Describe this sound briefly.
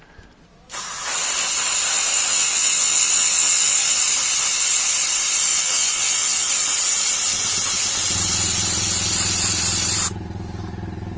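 Airbrush spraying varnish in long hissing passes.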